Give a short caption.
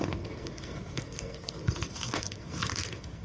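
Cardboard and plastic packaging being torn open and crumpled by hand.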